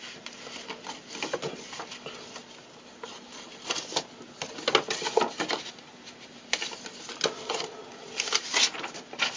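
Loose sheets of paper and folded paper mailers rustling and sliding against each other as they are handled and stacked by hand, in short, irregular rustles that come thickest a little after the middle and near the end.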